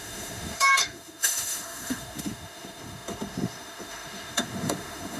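Erector pipe frame being handled and fitted together. There is a sharp, ringing clink about half a second in, a brief scraping rustle right after it, then a few lighter knocks.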